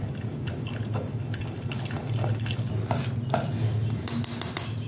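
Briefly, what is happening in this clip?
A silicone spatula scrapes and presses thick falsa (grewia) pulp through a stainless steel mesh strainer sitting in a glass bowl. There are repeated scrapes and clinks of the metal strainer against the glass, over a steady low hum.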